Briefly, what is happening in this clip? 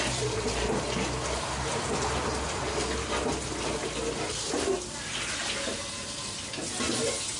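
Running water with scattered knocks and clatters of kitchen utensils.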